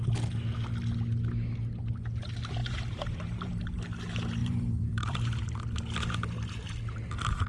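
A hooked carp splashes at the surface as it is reeled to the side of a boat, with small clicks over a steady low hum and a thump near the end.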